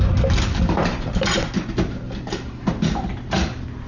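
Metal kitchen utensils clinking and clattering in a drawer as a hand rummages through them, with scattered clinks that grow fewer and quieter near the end.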